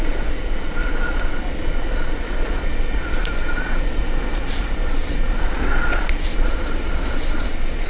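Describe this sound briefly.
Light handling sounds of painting a small model by hand: faint clicks and soft rustles over a steady low hum.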